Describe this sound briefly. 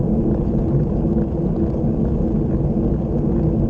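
Steady wind rush on the camera microphone from travelling fast downhill, over the continuous rumble of tyres on asphalt.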